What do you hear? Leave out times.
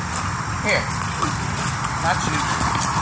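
Rottweiler puppies playing, faint scuffling with a few short high yelps or whimpers.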